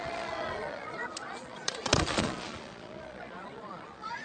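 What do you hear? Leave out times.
Fireworks display.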